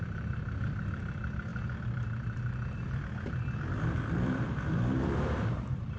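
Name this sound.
diesel engine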